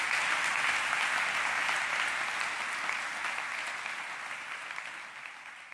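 Audience applauding. The clapping slowly fades and then cuts off abruptly near the end.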